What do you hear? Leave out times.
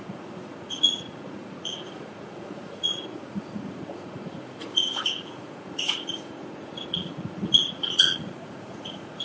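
Writing on a board: a string of short, faint, irregular high-pitched squeaks from the writing tool, over a low steady room hum.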